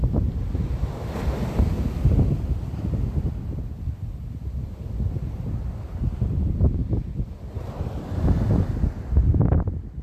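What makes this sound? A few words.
wind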